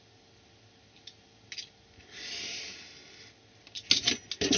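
Craft knife drawn through paper along a steel ruler on a cutting mat: one scratchy cutting stroke of about a second in the middle. Near the end come sharp clicks and a metallic clatter, the loudest sounds, as the ruler and knife are handled.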